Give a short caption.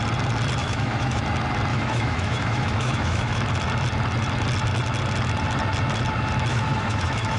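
Quad bike (ATV) engine running steadily under way, heard from an action camera mounted on the front of the machine.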